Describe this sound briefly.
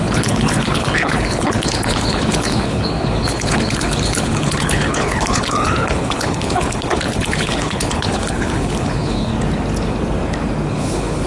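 Mallard ducks quacking now and then among small splashes and clicks at the water surface, over a steady low drone.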